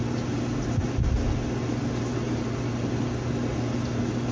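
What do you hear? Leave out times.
Steady machine hum with a constant low drone and a faint high whine.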